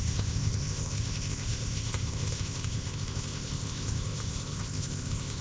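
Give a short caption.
Butter and chicken sandwiches sizzling steadily in a frying pan while a spatula presses them down, with a few faint taps in the latter half.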